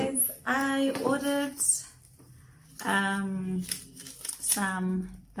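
A woman's voice humming or vocalising a few held, wordless notes, with thin plastic carrier bags rustling as they are handled. A sharp rustle or knock at the very start is the loudest sound.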